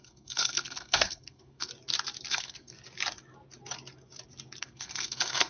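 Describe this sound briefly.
Baseball trading cards being handled and flipped through, slid off a stack and laid down on a table.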